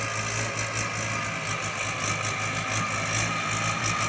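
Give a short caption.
Diesel engines of tractors and loaded trucks running on a muddy track, a steady low engine drone throughout.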